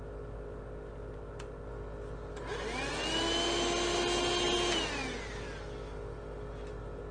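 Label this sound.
hand vacuum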